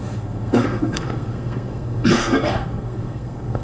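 A person coughs twice, the second cough about a second and a half after the first and louder, over a steady low room hum.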